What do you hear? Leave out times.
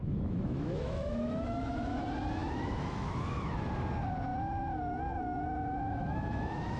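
FPV quadcopter's brushless motors whining with the throttle.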